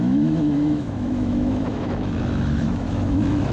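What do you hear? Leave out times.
KTM 250 EXC-F four-stroke single-cylinder enduro engine running under way, its revs rising and falling again and again as the bike accelerates and shifts, with wind noise on the microphone.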